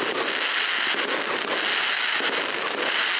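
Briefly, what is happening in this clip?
Fireworks display: aerial shells launching and bursting in rapid, unbroken succession, a dense run of bangs and pops with no pauses.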